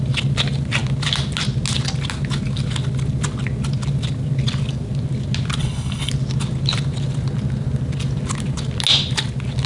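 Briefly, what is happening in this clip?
Glossy slime being kneaded, folded and stretched by hand: a continual run of small sticky clicks, crackles and pops.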